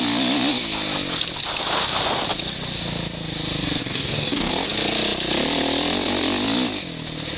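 Suzuki RM-Z450 single-cylinder four-stroke motocross engine under riding load, heard from the helmet; the revs climb and fall repeatedly with the throttle, dropping sharply about seven seconds in.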